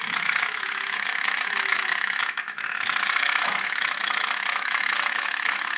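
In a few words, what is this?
pop-pop boat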